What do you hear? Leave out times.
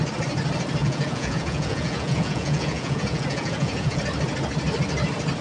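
1969 Massey Ferguson 186 combine harvester working through standing grain: its Perkins A4.212 four-cylinder diesel engine and the harvesting machinery make a loud, steady noise throughout.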